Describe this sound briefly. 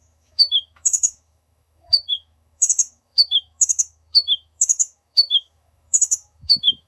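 Crimson sunbird calling.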